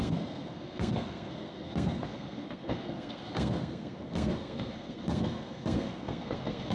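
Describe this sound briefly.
Fireworks display.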